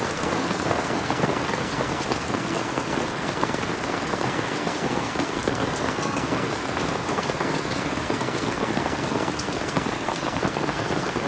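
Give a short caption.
Steady rain falling, with individual drops ticking close by.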